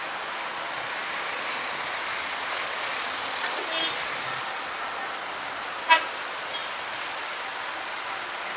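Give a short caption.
Steady city traffic noise, the hiss of passing cars.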